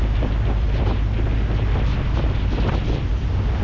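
Wind buffeting the microphone over the steady low rumble and rushing water of a passenger ferry under way.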